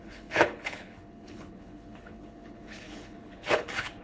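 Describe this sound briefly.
Kitchen things being handled.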